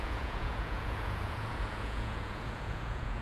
cologne, deutz, opladener str, durchfahrt an lanxess arena
fahrzeugtunnel an und unter der neu benannten kölner arena, morgens, zwei ampelphasen
soundmap nrw: social ambiences/ listen to the people - in & outdoor nearfield recordings
29 December 2008, ~22:00